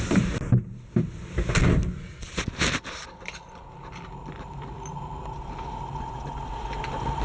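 A few knocks and thumps of a military Mercedes G-Class door and cab being climbed into and shut, the loudest about half a second in; then a steady low hum with a thin high whine.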